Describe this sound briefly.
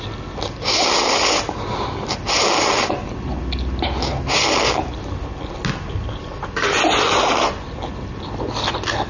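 Close-up eating sounds of fried instant noodles: soft chewing and small clicks.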